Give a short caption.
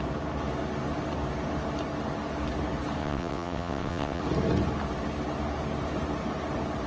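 A steady machine hum runs throughout.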